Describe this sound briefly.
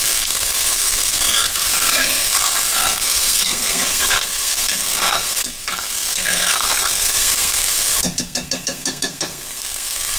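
Diced onions sizzling in hot oil in a cast-iron Dutch oven, with a metal spoon stirring and scraping against the pot.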